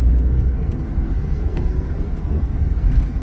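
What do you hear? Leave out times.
Car driving, heard from inside the cabin: a steady low rumble of engine and tyres, with a few brief knocks.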